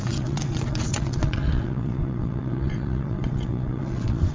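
Small clicks and light rustling of trading cards being handled, with a card set onto a clear plastic display stand. A steady low hum runs underneath.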